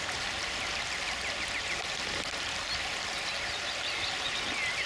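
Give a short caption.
Shallow river running over a gravel bed, a steady rush of water, with small birds chirping over it and a low rumble now and then.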